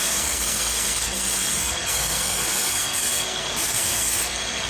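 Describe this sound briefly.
Paint sprayer hissing steadily as paint is sprayed onto bare drywall, with a steady high whine under the hiss. The hiss drops briefly a few times as the spray gun's trigger is let off.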